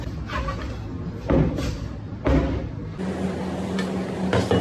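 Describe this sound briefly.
Large curved knife chopping through a big fish on a plastic cutting board: a few sharp knocks as the blade strikes through to the board.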